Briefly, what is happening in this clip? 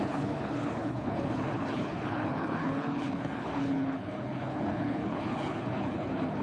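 Several BriscaF1 stock cars' V8 engines running together, a steady, loud rumble with no sharp revving.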